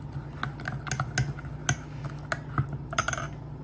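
A spoon stirring a mix of collagen powder, hemp seed oil and warm water in a white ceramic cup, clinking against the cup's sides in a string of light, irregular clicks.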